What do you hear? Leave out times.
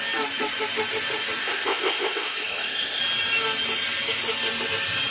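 Handheld electric sander running steadily against a wooden cabinet top, sanding the wood.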